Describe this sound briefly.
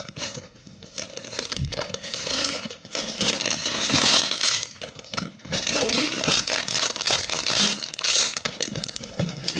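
A Lego set's cardboard box being opened and its clear plastic bags of bricks handled.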